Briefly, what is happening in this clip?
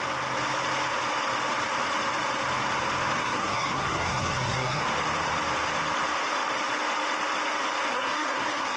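Car's carbureted petrol engine idling steadily with the air cleaner off, being checked after a carburetor cleaning for a smooth idle.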